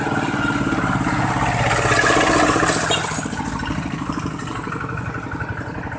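Vehicle engine running with a fast, even pulse. It grows louder around two seconds in, then eases off.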